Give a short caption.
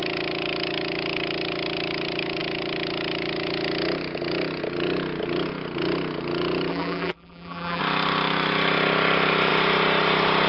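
Small Honda gas engine of a Niftylift TM34G boom lift running steadily, driving the hydraulics while the boom is let down.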